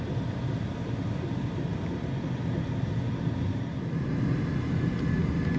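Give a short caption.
Car running and driving, heard from inside the cabin.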